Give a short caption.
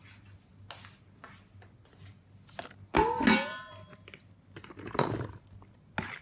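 Short rustles and light taps of kitchen handling.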